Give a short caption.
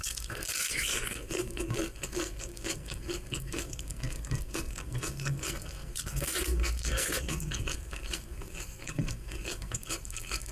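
Close-miked chewing of a person eating by hand.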